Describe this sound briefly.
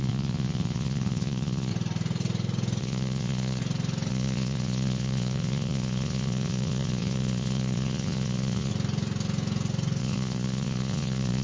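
Engine of a motorized bangka outrigger boat running steadily while the boat is under way, over a steady hiss of wind and water.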